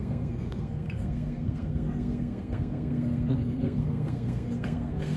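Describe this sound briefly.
Supermarket ambience: a steady low electrical hum from the store's refrigerated cases and lighting, with faint voices and small clicks.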